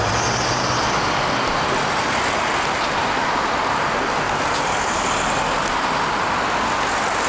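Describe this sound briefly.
Road traffic on a busy street.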